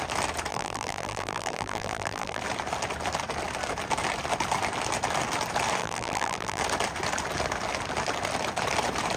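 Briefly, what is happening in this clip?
A herd of loose horses trotting and galloping on a gravel road: a dense, continuous clatter of many hooves that grows louder as the herd comes close and passes.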